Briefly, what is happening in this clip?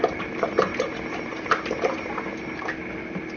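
Spatula stirring water, sourdough starter and salt in a stainless steel mixing bowl: irregular light clicks and scrapes against the metal with a soft swish of liquid, while the salt dissolves.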